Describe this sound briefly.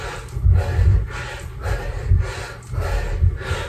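A man breathing hard from the exertion of a set of dips.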